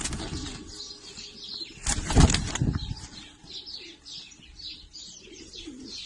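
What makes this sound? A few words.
pigeon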